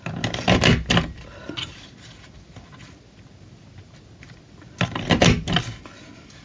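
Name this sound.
paper punch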